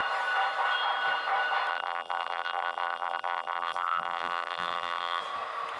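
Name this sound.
model train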